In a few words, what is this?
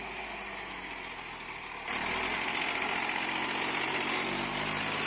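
diesel engine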